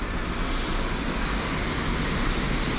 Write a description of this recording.
the train runs through, traffic sound, Railroad Crossing